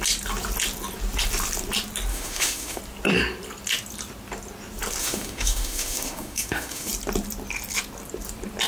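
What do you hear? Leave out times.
Close-miked wet eating sounds of rice and mutton curry eaten by hand: chewing, lip and finger smacks, and the squelch of curry-soaked rice being mixed, as a steady stream of irregular wet clicks with a few soft low thuds.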